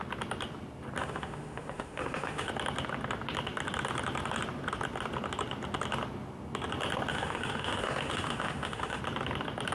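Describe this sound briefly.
Continuous typing on a custom keyboard with 55g vintage Cherry MX Black linear switches in an acrylic case: a quiet, steady patter of keystrokes, broken by a few brief pauses.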